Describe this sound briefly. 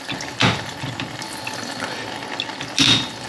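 Water running and dripping from a central heating pump's slackened union nuts into a foldable bucket, with occasional clicks and knocks from handling the pump fittings. The flow means the pump isolation valves are not fully shutting off.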